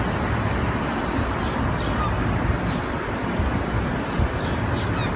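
Steady low outdoor rumble of city background, with a scattering of short, high bird chirps from about one and a half seconds in.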